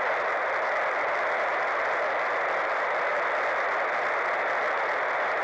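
Steady hiss of a VHF FM radio receiver tuned to the International Space Station's downlink, with no voice on the channel between the astronaut's answers.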